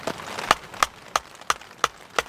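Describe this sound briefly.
Firewood being broken down by hand.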